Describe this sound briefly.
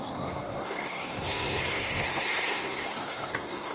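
Insects chirping in a steady, fast-pulsing high trill.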